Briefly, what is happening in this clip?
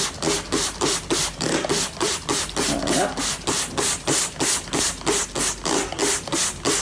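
Hand-held trigger spray bottle squirting soapy water onto loose wool fleece, wetting it down for wet felting.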